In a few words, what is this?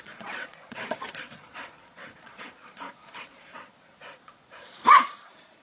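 dog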